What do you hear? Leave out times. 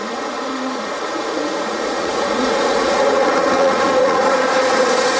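Passenger train of ČD coaches running into the station and braking.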